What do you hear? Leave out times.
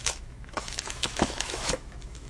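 A sealed trading-card box being torn open.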